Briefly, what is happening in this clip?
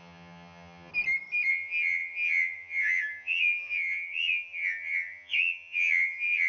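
Rufous-bellied thrush singing.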